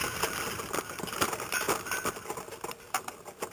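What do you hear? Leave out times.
Nanotrike's small engine and propeller running, its exhaust broken, mixed with wind on the microphone.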